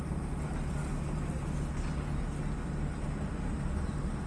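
Steady low hum of a large engine running, without change.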